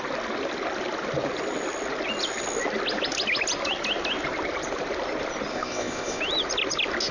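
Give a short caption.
A stream babbling steadily while small songbirds chirp and trill now and then.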